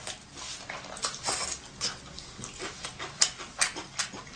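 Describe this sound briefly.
Close-miked eating sounds: wet chewing, lip-smacking and sucking as meat is pulled apart by hand and eaten, with many short irregular smacks and clicks.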